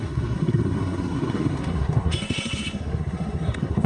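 Motorcycle engine running at low revs as the bike rolls slowly in, with a steady, even beat of firing pulses that grows louder about half a second in. A short high-pitched beep sounds about two and a half seconds in.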